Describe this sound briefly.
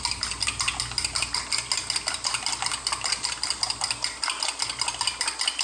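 Raw eggs being beaten with a fork in a ceramic bowl.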